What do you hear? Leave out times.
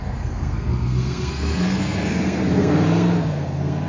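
Ford F-350 Super Duty's Power Stroke turbo-diesel V8 pulling away and accelerating.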